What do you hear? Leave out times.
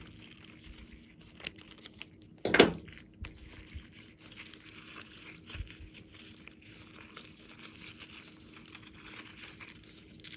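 A slime-filled rubber balloon squeezed and kneaded in the hands, the rubber rubbing and squeaking loudly.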